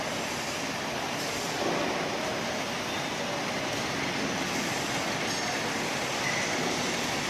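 A powered coil-handling trolley carrying a heavy steel coil, moving slowly on its wheels with a steady loud mechanical running noise.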